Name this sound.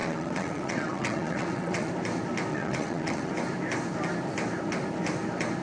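treadmill footsteps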